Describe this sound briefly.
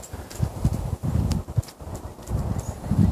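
Low, uneven rumbling and buffeting of wind and handling on a phone microphone.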